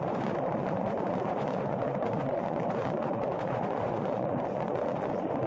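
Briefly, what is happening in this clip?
Passenger cars of a train rolling along the rails at speed, heard from an open window: a steady rush of wheel, rail and wind noise.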